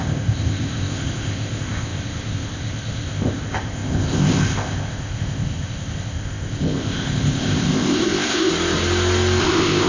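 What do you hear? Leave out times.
Ford Boss 429 semi-hemi V8 running on an engine dyno, heard through the test-cell window. It runs steadily at low speed with a few short blips of the throttle.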